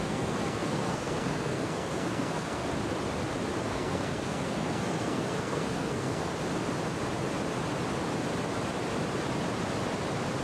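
Trümmelbach Falls, glacier meltwater plunging through its rock gorge inside the mountain: a steady, unbroken rush of falling water.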